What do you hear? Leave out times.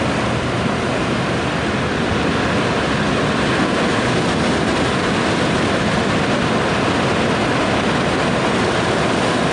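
Sea waves washing along the shore.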